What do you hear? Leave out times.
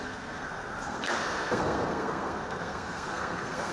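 Ice hockey play at close range: skates scraping on the ice and sticks clacking around a faceoff.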